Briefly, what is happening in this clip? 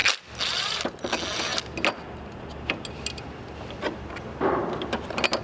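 Cordless impact driver with a Phillips bit running in short bursts, backing out the small screws that hold a truck's front radar sensor to its bracket.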